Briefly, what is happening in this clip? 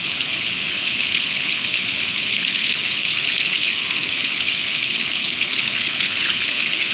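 Freezing rain pattering steadily on a snow-covered nest and the camera's microphone: a constant hiss dotted with many small ticks, a little heavier late on.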